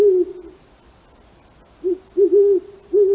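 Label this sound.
owl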